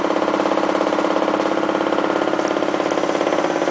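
Desk stapler clattering in a rapid, steady rattle, set vibrating by a running electric fan.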